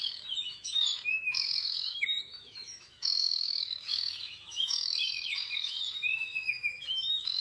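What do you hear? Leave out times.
Common iora (cipoh) calling.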